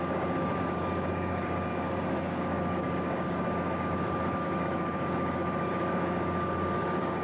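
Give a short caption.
A fishing boat's inboard diesel engine running steadily under way, with a steady high whine over the engine note.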